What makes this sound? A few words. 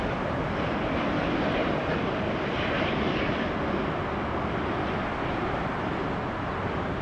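jet engine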